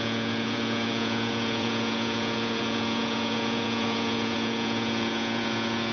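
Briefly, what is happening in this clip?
Challenger II light aircraft's engine and propeller running steadily at constant power in flight, one unchanging pitch throughout.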